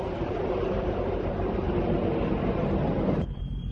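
Jet noise from an F-35B Lightning II's F135 turbofan, a loud steady rumble just after its fly-by. About three and a half seconds in the sound changes abruptly to a quieter rush with a thin high whine that slowly rises in pitch.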